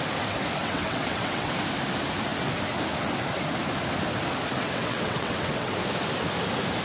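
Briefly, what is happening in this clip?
Tahquamenon Lower Falls: river water pouring over the rock ledges and churning below, a steady, even rushing.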